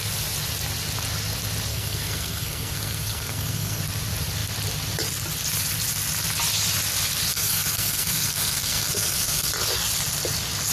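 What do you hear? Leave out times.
Chopped tomatoes and onions sizzling in hot oil in a steel karahi over a wood fire.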